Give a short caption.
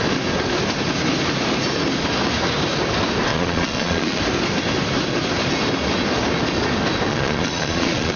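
Empty open-top rock hopper cars of a freight train rolling past steadily, their wheels clattering over the rails. A thin, steady, high tone runs over it.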